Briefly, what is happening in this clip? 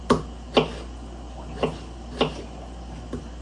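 Kitchen knife chopping peeled tomatoes on a wooden cutting board.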